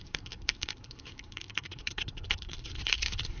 Poznan outskirts, Morasko Campus area - plastic strap
a loose strp of plastic tape jigling in the air, buzz of power transformer in the backgroud, voices of the sunday strollers